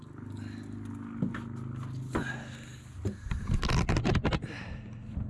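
Fishing reel being cranked with a steady low whir while a catfish is fought in on the line, with a loud burst of rapid clattering about three and a half seconds in that lasts about a second.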